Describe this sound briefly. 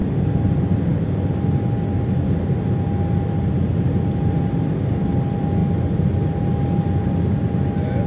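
Cabin noise of an Embraer E190 climbing after takeoff, its General Electric CF34-10E turbofan engines giving a steady deep rumble with one thin steady whine on top, heard from a seat over the wing.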